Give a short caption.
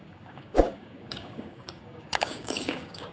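Close-up eating sounds of a person eating rice and chicken curry with the hand: wet smacks and clicks as the rice is mixed and the mouth chews.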